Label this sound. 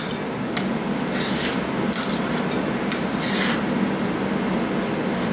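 spatula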